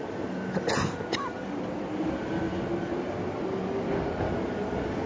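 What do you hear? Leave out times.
Hankyu 7000-series electric commuter train pulling out of the station, its motor whine rising slowly in pitch as it accelerates over steady running noise.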